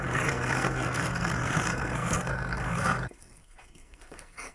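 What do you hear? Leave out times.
Irregular cracking and clicking as small glued wooden parts are pried apart by hand.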